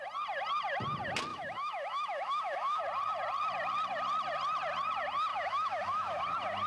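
Several police vehicle sirens sounding together, their fast rising-and-falling wails overlapping. Underneath, the patrol trucks' engines rev up, rising in pitch as the vehicles pull away.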